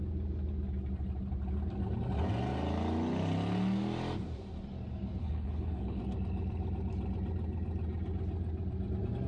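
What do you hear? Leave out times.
Turbocharged 5.3 LS V8 in an OBS Chevy pickup revving hard during a rolling burnout.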